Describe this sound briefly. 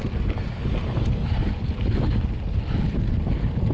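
Wind buffeting the microphone of a camera on a moving mountain bike: a loud, uneven low rumble, with a few faint clicks.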